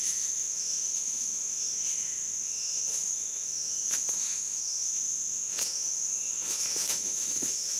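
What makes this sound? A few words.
insects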